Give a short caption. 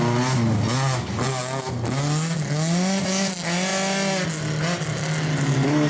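Rally cars' engines revving hard, one car after another: the engine note climbs and drops again and again through gear changes and lifts.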